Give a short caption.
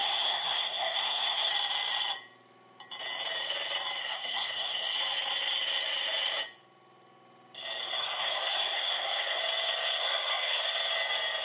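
Abrasive dressing stick pressed against the edges of the spinning HR8 honing wheels to chamfer them.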